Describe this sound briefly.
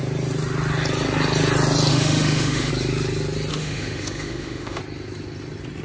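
A motor vehicle passing on the road.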